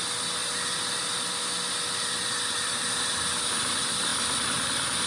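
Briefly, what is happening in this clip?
LEGO inline-four vacuum engine running on suction from a vacuum cleaner hose.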